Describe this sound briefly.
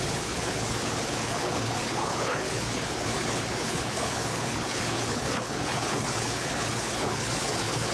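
Steady rushing kitchen background noise with a low hum, and a few faint soft taps as gloved hands lay pepperoni slices on the cheese of a pizza.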